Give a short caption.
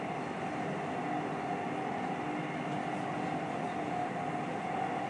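Electric suburban passenger train running at speed, heard from inside the carriage: a steady rolling noise of wheels on track with a constant motor whine over it.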